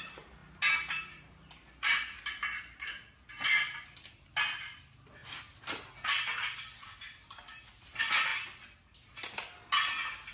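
Aluminium window-frame profiles clinking and scraping against each other and the concrete floor as they are shifted into line, in irregular sharp clatters every second or two.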